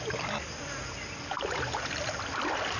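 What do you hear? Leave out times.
Shallow stream water splashing and trickling in irregular bursts as someone moves about standing in it.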